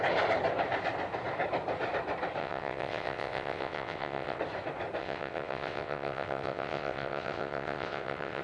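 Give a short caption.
Two GWR steam locomotives double-heading a passenger train, a Castle-class 4-6-0 and a 2-8-0 tank engine, working hard with a rapid stream of exhaust beats.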